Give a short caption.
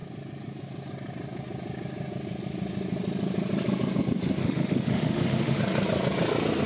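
A CC201 diesel-electric locomotive approaches under power and passes close by, its engine growing steadily louder and its note dropping in pitch as it goes past.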